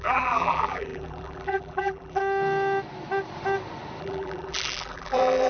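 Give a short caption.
Old pickup truck's horn honking in a run of short toots and a few longer blasts.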